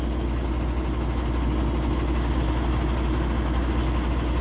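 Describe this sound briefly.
Semi-truck's diesel engine idling steadily while it warms up, heard from inside the cab.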